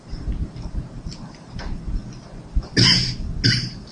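A person coughing twice in quick succession about three seconds in, the first cough the louder and longer.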